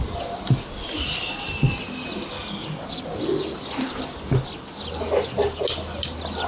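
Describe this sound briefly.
Scattered sharp clicks and taps of metal tongs laying grilled lamb and fillings into a bread roll, with birds calling several times in the background.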